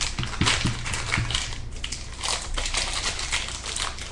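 Foil wrapper of a football trading-card pack crinkling and crackling in the hands as it is worked open.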